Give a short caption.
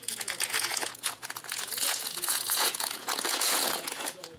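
Foil trading-card pack wrappers crinkling and tearing as the packs are ripped open and the cards handled, giving an uneven run of crackly rustles and small clicks.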